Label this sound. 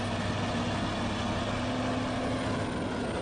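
tractor engine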